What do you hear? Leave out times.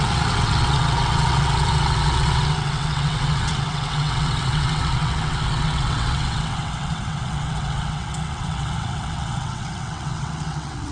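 Kubota farm tractor's diesel engine running steadily as its front dozer blade pushes and levels loose soil.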